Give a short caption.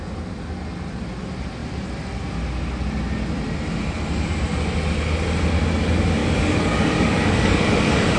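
DB Class 628 diesel multiple unit passing close by: diesel engine running and wheels rolling over the rails.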